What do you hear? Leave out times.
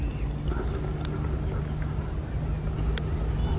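Songbirds singing and chirping in open countryside.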